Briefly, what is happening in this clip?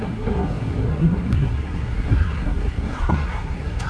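Wind buffeting the microphone aboard a small fishing boat, over a steady low hum.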